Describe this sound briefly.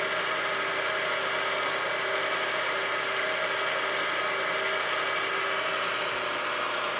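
Benchtop milling machine running steadily, its spindle turning a boring head that bores out a radius in a casting, with a steady motor and gear whine.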